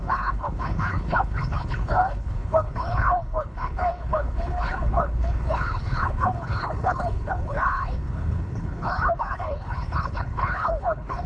Speech > Solo speech
Áo Bo Đi, 2 Cai 160; Quần Tây An 1 Cái 80, 2 Cai 150; Quần Sọt 1 Cái 80, 2 Cái 150;
Woman sell clothes say 'Áo bo đi, 2 cai 160; quần Tây An 1 cái 80, 2 cái 150; quần sọt 1 cái 80, 2 cái 150; quần Tây Âu, Quần kaki, quần jean ngán, quần jean dài, áo thun, áo somi đủ loại. Record ué iPhone 7 Plus smart phone 2026.01.15 17:28
business, clothes, female, sell, viet, vioce, woman